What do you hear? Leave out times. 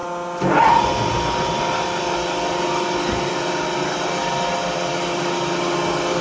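A Transrapid steel bending switch being driven to curve a whole section of maglev guideway: a steady mechanical hum of several tones.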